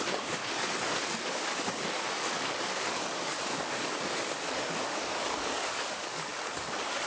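Loud, steady rushing and splashing of water churned white by California sea lions thrashing at the surface.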